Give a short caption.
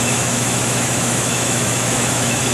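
ATV Technologie SRO 702 reflow oven running steadily through its lamp-heating step: a constant low electrical-mechanical hum with an even fan-like hiss over it.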